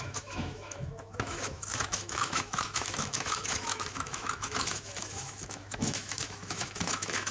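A sheet of paper being handled, rustling and crinkling in dense, irregular crackles that get busier about a second in.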